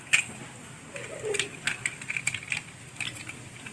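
Light, scattered clicks and taps of small plastic toy tractors being handled and knocked together, with one sharper click about a third of a second in.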